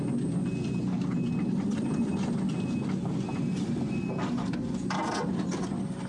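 Case CX250D excavator's diesel engine and hydraulics working steadily while it digs, heard from inside the cab. A brief rush of noise about four and a half seconds in.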